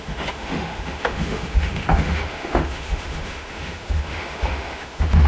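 Plastic parts of a washing machine's detergent dispenser drawer being handled and wiped with a microfiber cloth: scattered light plastic clicks and knocks, with a few dull bumps.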